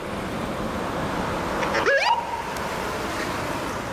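Road traffic noise as a Magen David Adom intensive-care ambulance drives by; about halfway through, its siren gives one short rising whoop that levels off into a brief steady tone.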